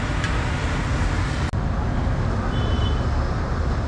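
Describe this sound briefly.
Steady low rumble of street traffic.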